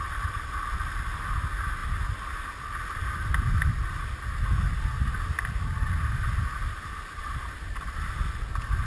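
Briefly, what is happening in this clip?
Skis sliding over snow while being towed up a Poma surface lift, with wind buffeting the microphone in uneven gusts.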